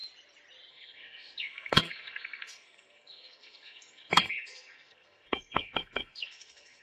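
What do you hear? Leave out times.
Birds chirping in the background, with handling noises of small craft pieces.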